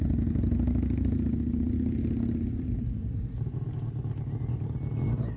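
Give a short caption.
A stream of motorcycles riding past one after another, engine notes rising and falling as each bike accelerates by and away.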